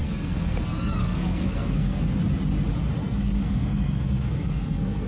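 A small kitten meowing twice, with high, arching cries about a second in and again near the end, calling for its mother cat. A steady low rumble runs underneath.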